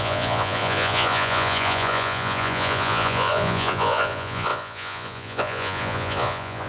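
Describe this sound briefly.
Beaten eggs sizzling in hot oil in a wok, the sizzle slowly easing as the egg sets. A metal spatula scrapes and taps against the wok now and then.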